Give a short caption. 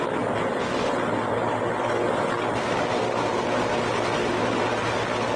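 Helicopter taking off from a ship's helideck and flying away: steady, loud rotor and turbine noise.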